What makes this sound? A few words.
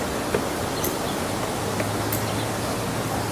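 ambient noise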